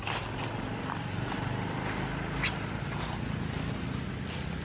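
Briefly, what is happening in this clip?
A steady low motor drone, with a few faint clicks scattered over it.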